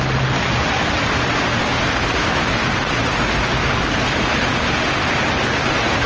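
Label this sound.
rain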